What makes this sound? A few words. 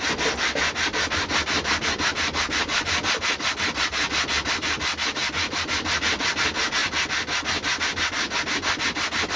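sanding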